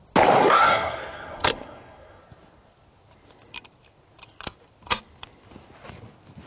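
A Greener GP single-shot 12-gauge shotgun fires once about half a second in, followed by a steel gong ringing downrange as it fades out. A sharp snap follows about a second later, then a few light clicks and knocks as the Martini-style action is opened and reloaded.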